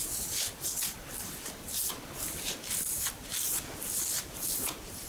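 A facial brush stroking cleanser foam through a beard and over the skin of the neck: a run of short, bristly swishes, roughly two a second, at an uneven pace.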